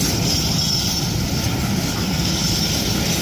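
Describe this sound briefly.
Freight train of empty flat wagons rolling past.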